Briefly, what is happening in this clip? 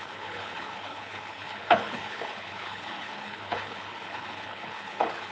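Minced soya chunks frying in a non-stick kadai with a steady sizzle.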